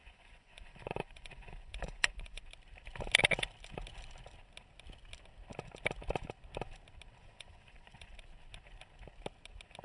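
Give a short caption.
Mountain bike riding down a rough dirt and stone singletrack: continuous tyre noise on the ground and irregular clicking and rattling of the bike over bumps, with several louder, rougher bursts.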